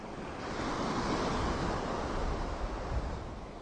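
A sea wave washing onto the shore: a rush of noise that builds about a second in and fades near the end, with wind rumbling on the microphone underneath.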